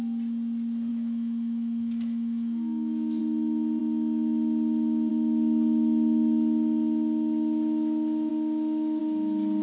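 Grand piano strings sustained by a small handheld electromagnetic string driver held against them, giving steady pure drone tones with no attack. One low tone sounds alone until about two and a half seconds in, when a second, slightly higher tone joins; the two swell midway, and near the end the low tone starts to waver and beat. A few faint clicks come from the hand and device on the strings.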